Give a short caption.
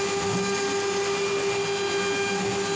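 CNC Router Parts CRP4848 CNC router carving wood: the router motor runs with a steady high whine, under which lower whines keep rising and falling in pitch as the axes move and change direction during the contour cut.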